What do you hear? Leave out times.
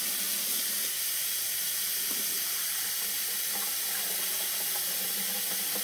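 Kitchen faucet running steadily, its stream pouring into and over a glass wine bottle held under it and splashing into the sink.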